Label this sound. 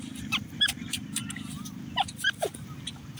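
francolin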